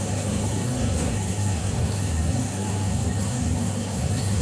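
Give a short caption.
Small injection moulding machine for plastic toy tops running with a steady motor hum.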